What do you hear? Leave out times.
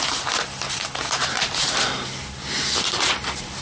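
Thin Bible pages being turned and flipped: a quick series of crisp paper rustles.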